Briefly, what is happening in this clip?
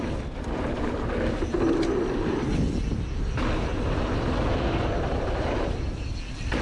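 Wind buffeting a chest-mounted action camera and the rumble and rattle of a Canyon Torque mountain bike riding fast down a dirt bike-park trail, with a few brief lulls.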